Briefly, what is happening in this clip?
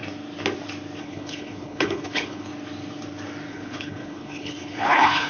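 Eating sounds of a person eating biryani by hand: scattered small clicks and smacks of chewing and fingers working rice on a plate, over a steady low hum.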